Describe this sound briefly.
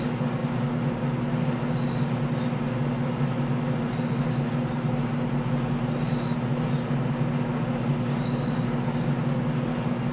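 A steady low mechanical hum, like a motor running.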